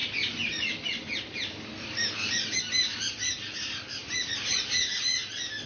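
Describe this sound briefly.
Indian ringneck parakeets calling: several bouts of quick repeated calls.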